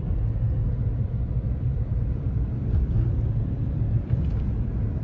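A car being driven, heard from inside the cabin: a steady low rumble of road and engine noise.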